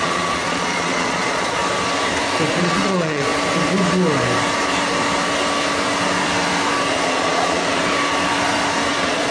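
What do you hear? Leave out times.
Handheld hair dryer running steadily, blowing over a freshly bathed dachshund's coat: a constant rush of air with a steady hum and whine.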